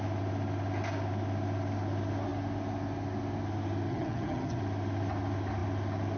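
Mini excavator's diesel engine idling steadily, with two faint short knocks, one about half a second in and one later on.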